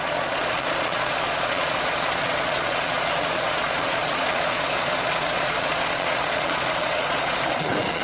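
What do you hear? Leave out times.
Peterbilt 320 garbage truck's diesel engine idling steadily, with a few knocks as cans are tipped into its front-loader container.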